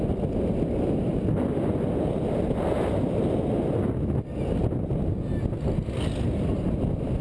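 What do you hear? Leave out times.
Boda boda motorcycle taxi under way: its small engine running steadily, mixed with wind rumble on the microphone.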